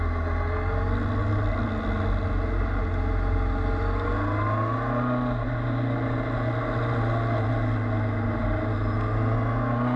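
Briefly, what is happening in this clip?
Kawasaki Z800 inline-four engine heard onboard while lapping a circuit, its note falling under braking and climbing again on the throttle out of the corners.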